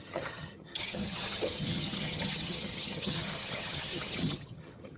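Kitchen tap running as a knife handle is rinsed under it. The water comes on about half a second in and shuts off suddenly some three and a half seconds later.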